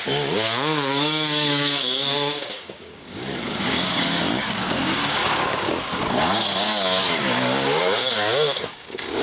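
Dirt bike engine revving up and down under hard throttle, with the pitch repeatedly rising and falling as the rider works the bike over rough ground. The revs drop away briefly about two and a half seconds in and again near the end.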